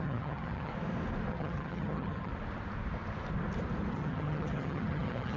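Wind buffeting an action camera's microphone: a steady, uneven low rumble with no distinct events.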